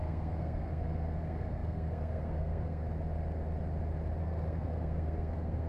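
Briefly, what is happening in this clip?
Engine and propeller of a small single-engine aircraft running steadily in flight, heard from inside the cabin as a loud, even drone with a deep hum.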